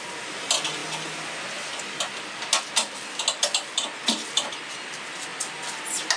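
Hand tools clicking and clinking against metal: a dozen or so short, sharp taps at irregular intervals, starting about half a second in.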